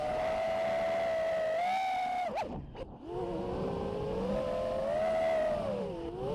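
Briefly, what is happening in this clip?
Eachine Wizard X220S racing quadcopter's four 2206 2300KV brushless motors and propellers whining in flight, as heard from the on-board camera. Several close tones rise and fall together with the throttle over a rush of wind.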